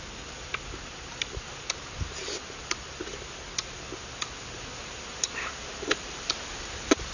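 Close-up eating sounds: irregular wet lip smacks and mouth clicks while soft dragon fruit flesh is eaten by hand, over a steady hiss.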